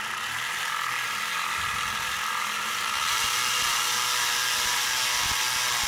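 Small 3D-printed Roots blower spun at high speed by an electric motor, a steady mechanical whir with a rattle of meshing rotors. It grows louder about three seconds in.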